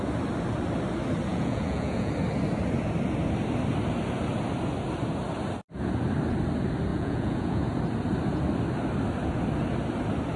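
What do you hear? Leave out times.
Small ocean waves breaking and washing up a sandy beach.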